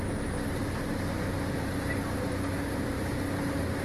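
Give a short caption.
Cessna Grand Caravan's single Pratt & Whitney PT6A turboprop heard from inside the cabin.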